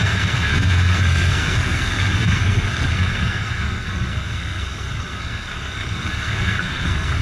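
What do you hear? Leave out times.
Motorcycle engine running while the bike is ridden slowly along a gravel track.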